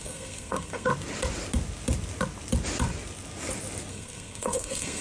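Chef's knife chopping garlic cloves on a wooden cutting board: a run of sharp knocks about three a second, then a pause and two more near the end.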